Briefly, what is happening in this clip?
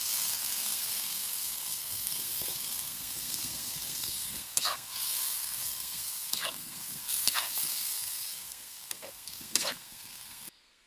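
Chicken sizzling as it fries in oil in a large metal pan over a wood fire, stirred with a metal spoon.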